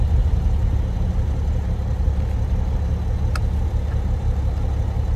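Steady low rumble of a car engine idling, heard from inside the cabin of a parked BMW E70, with a single light click about three and a half seconds in.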